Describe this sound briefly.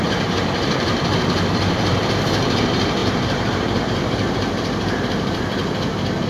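Diesel locomotive engine running with a steady low throb as it slowly moves a passenger train along a station platform.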